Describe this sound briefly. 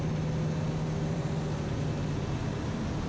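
A tractor-driven wood chipper at work: the Case IH Magnum 340's diesel engine runs under load, powering the PTO-driven chipper as it shreds branches into wood chips. The sound is a steady loud drone over a dense grinding rush.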